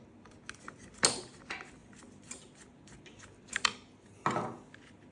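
Screwdriver turning out the small screws of a crossbow's side plate: a run of light clicks and scrapes of metal on screw and plastic stock, with a few sharper clicks and a louder knock about four seconds in.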